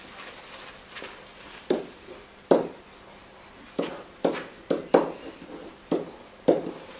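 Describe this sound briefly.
Pen knocking and tapping against an interactive whiteboard while writing.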